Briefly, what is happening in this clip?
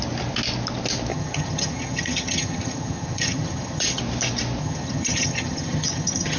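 Plastic Lego pieces being handled: faint, scattered small clicks and rattles.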